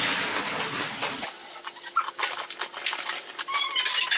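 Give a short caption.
Plastic snack bag crinkling and rustling as a hand digs pieces out and drops them into a small glass bowl, with many small clicks and crackles.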